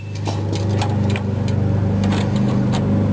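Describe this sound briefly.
An engine running steadily in the background, with scattered light metallic clicks as the crank handle is handled and fitted onto a trailer jack.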